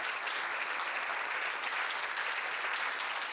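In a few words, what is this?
applause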